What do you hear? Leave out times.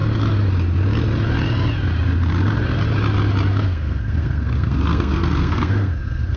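Can-Am ATV engine running on the move, its pitch rising and falling repeatedly as the throttle opens and closes.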